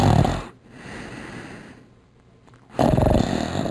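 A man snoring: a loud snore at the start and another about three seconds in, with a softer breath out between them.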